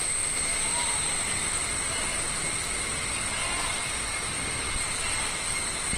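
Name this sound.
jackfruit handling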